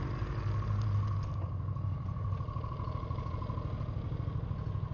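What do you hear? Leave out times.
Small tractor engine running steadily.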